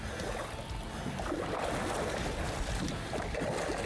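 Water splashing and sloshing as a hooked king salmon thrashes at the surface beside a boat, getting busier in the second half with a sharp splash at the very end.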